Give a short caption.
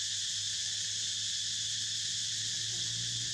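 Dense insect chorus, a steady high-pitched drone.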